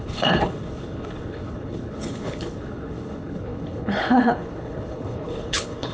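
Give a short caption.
Frozen birch-water ice cubes knocked out of an ice cube tray and clattering into a glass bowl.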